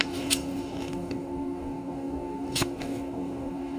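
Pages of a photo book being handled and turned: three short, crisp paper clicks, two close together within the first second and one nearly three seconds in, over a faint steady hum.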